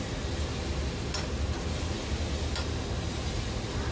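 Metal spoon clicking against a steel kadhai while stirring frying onions, two sharp knocks about a second and a half apart over a steady low hum.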